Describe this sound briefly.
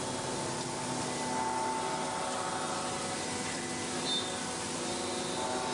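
Robotic CNC machining cell running: a Yaskawa Motoman robot arm's servo drives whining in several steady tones that shift as the arm moves, over a steady hiss.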